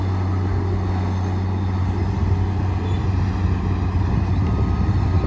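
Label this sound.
bulldozer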